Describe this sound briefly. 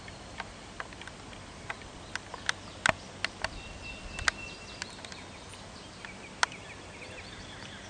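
Steady background hiss with faint, short high-pitched bird calls now and then, and scattered sharp clicks.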